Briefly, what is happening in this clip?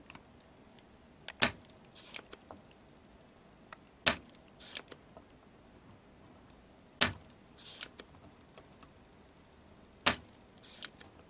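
Spring-loaded desoldering pump (solder sucker) firing.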